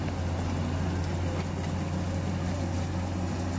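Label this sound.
excavator engine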